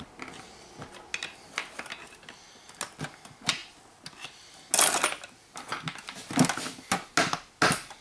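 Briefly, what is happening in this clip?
Hammer blows on the aluminium housing of a seized Denso 10P30-style automotive A/C compressor, driving its two halves apart.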